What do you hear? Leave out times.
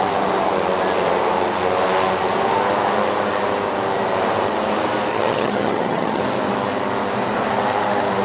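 A pack of Rotax Micro Max two-stroke kart engines racing, many engine notes overlapping and rising and falling in pitch.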